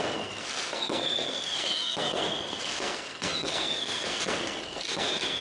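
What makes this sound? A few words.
firecrackers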